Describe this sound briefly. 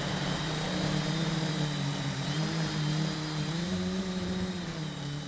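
Multicopter's electric motors and propellers buzzing, heard from the camera on the craft itself, the pitch stepping up and down as the throttle changes over a steady rushing hiss.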